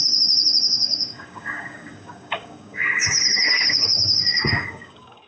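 A small songbird singing twice: each phrase is a couple of very high, short notes followed by a fast, high trill lasting about a second and a half.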